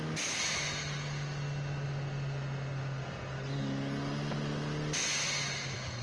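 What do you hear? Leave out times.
Turbocharged Kia Sorento engine pulling under throttle, with a very high whistle as the turbo spools.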